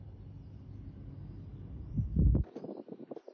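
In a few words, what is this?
cordless drill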